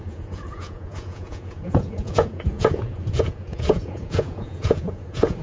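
Chef's knife dicing a zucchini on a wooden cutting board. Single knife strikes against the board come about twice a second, starting about two seconds in.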